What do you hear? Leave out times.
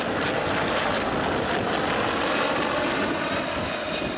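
Apache AH-64E attack helicopter flying past.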